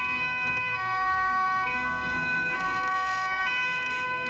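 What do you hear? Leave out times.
Two-tone sirens of Dutch emergency vehicles, police cars among them, alternating high and low over city traffic.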